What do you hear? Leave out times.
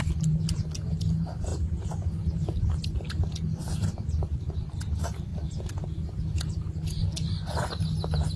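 Close-up mouth sounds of a person eating fish head soup: chewing, lip-smacking and sucking meat off the fish bones, with many short wet clicks, over a steady low rumble.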